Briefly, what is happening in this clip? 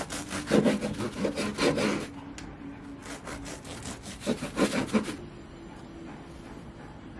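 Knife sawing back and forth through a crusty cheese-topped bread on a wooden cutting board, in runs of quick rasping strokes with pauses between them; the blade has trouble getting through the crust.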